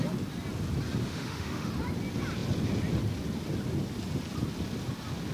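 Wind buffeting the microphone, a steady low rumble, with faint distant voices over it.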